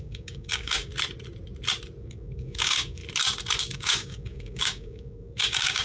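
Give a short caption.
Plastic 3x3 speed cubes being turned fast by hand: quick bursts of clicking, rasping layer turns separated by short pauses.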